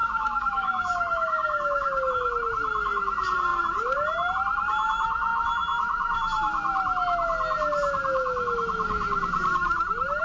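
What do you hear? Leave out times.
Ambulance siren sounding continuously with two tones at once.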